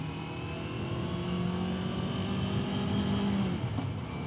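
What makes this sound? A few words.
motorcycle engine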